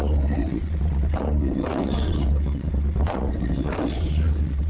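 2020 Triumph Street Twin's 900 cc parallel-twin engine idling with a steady low rumble through an aftermarket Hercules full-system exhaust, blipped about four times with short stabs of the throttle. The exhaust note is very strong.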